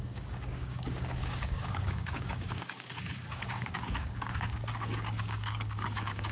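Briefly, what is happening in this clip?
A molly mule's hooves stepping on sandy gravel, a run of faint scattered clicks, over a steady low hum in the background.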